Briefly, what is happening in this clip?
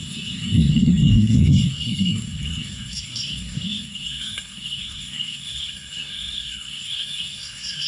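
A steady, high-pitched insect chorus chirring in quick pulses from the roadside forest.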